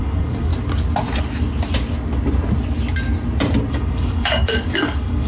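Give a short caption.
Kitchen utensils clinking against a stainless steel mixing bowl: several sharp, ringing metallic knocks.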